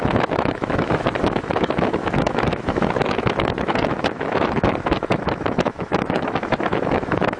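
Wind from a moving car's passage buffeting the microphone: a dense rushing noise full of rapid crackling pops, over the car's road noise.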